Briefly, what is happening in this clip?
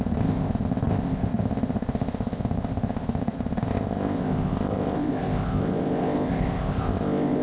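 Vespa scooter's single-cylinder four-stroke engine idling through a Prospeed aftermarket exhaust with its dB-killer baffle fitted, comfortable on the ear.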